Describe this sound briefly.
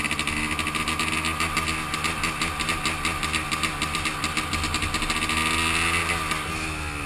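Yamaha YZ250 two-stroke dirt bike engine running while ridden.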